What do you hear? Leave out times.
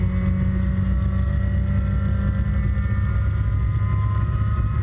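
Toyota 4AGE 1600cc twin-cam four-cylinder engine of an MG Midget race car driven hard on track, heard from inside the open cockpit, its pitch rising and falling as the driver works through the revs and gears.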